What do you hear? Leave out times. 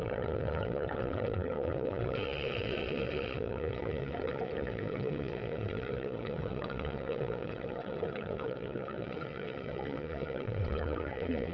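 Muffled underwater noise picked up through a GoPro's dive housing, mostly a scuba diver's regulator breathing: a constant bubbling rumble.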